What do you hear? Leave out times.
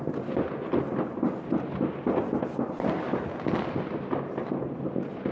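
Many fireworks and firecrackers going off at once across a city.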